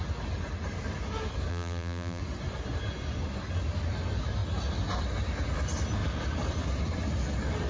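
Freight train cars rolling past at close range: a steady low rumble of steel wheels on the rails, with a few faint clicks, getting a little louder from about halfway.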